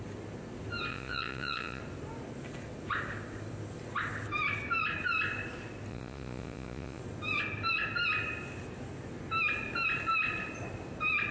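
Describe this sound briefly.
A caller imitating a young wild turkey's kee-kee run on a turkey call. Groups of three or four high, thin whistled kee notes come with short pauses between them.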